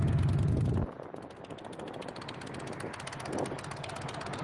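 Street traffic: a vehicle's low rumble, loud for about the first second, then dropping suddenly to a quieter steady hum with rapid faint ticking.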